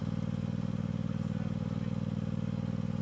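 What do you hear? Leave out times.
An engine running steadily at a constant speed.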